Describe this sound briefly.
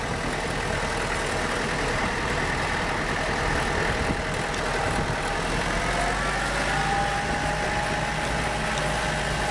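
Compact tractor's engine running as it drives along.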